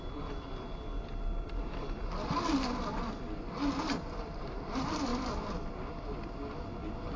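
Traxxas TRX-4 Defender RC crawler's electric motor and drivetrain whining in three short bursts of throttle, each rising and falling in pitch, as the truck crawls over rocks.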